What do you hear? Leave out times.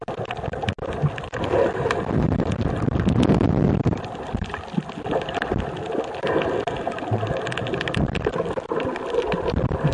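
Underwater sound picked up by a camera held below the sea surface: muffled rumbling and sloshing of water moving past the camera, with a constant crackle of fine clicks throughout.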